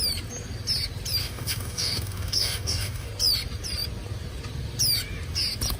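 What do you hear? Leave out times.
Caged young white-eyes chirping.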